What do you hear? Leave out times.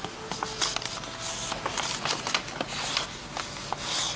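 A sheet of paper being folded and creased by hand, giving irregular sharp crackles and snaps over a steady rustling.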